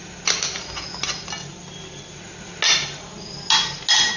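A handful of short taps and clinks of a spoon against a stainless-steel puttu maker tube and plate as rice flour is spooned in, three louder ones in the second half, over a faint steady hum.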